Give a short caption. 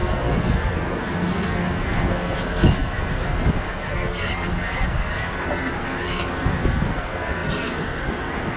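Wind buffeting the microphone.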